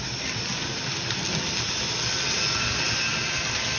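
N scale model freight train rolling past on the layout: a faint, steady hiss of small wheels on the rails with a thin motor whine, growing a little louder in the first second as the cars come close.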